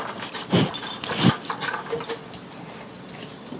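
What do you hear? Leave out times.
A boxer dog nosing at a plastic treat-puzzle toy, sniffing and snuffling, with scattered clicks and knocks of plastic as the toy's lids shift.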